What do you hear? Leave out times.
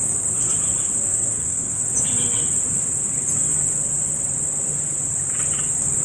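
Steady high-pitched insect drone, like crickets or cicadas, with a few short chirps scattered through it.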